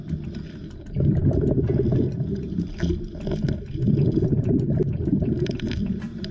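Underwater sound from a scuba diver's camera: a muffled low rumble and gurgle from the diver's regulator bubbles, which swells and fades, over scattered sharp clicks and clatter as fishing lures and rocks are handled on the riverbed.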